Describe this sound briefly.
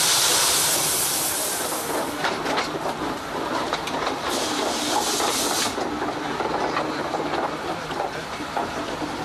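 Cab noise of the narrow gauge steam locomotive "Milies" under way: a steady clatter of running gear and wheels on rail.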